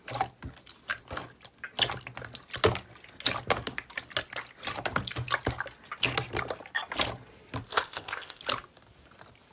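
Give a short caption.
Clear, water-like jelly slime being squeezed and pressed by hand: a dense, irregular run of wet squelches, pops and crackles.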